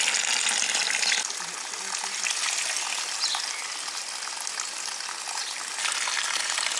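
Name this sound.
water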